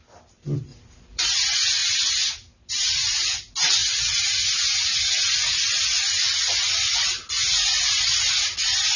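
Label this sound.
aerosol can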